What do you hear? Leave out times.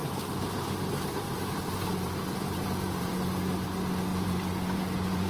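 Kubota DC-70 combine harvester running steadily as it cuts and threshes rice, its engine giving a continuous low hum.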